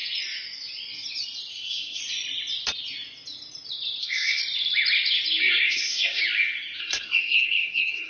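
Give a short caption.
Chorus of many small birds chirping and trilling without a break, swelling and fading.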